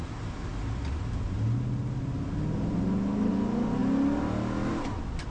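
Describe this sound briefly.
Chevrolet SSR's 6.0-litre LS2 V8 heard from inside the cab.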